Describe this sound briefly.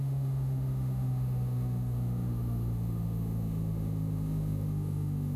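BMW R1200 GSA's boxer-twin engine running under way, with wind and road noise.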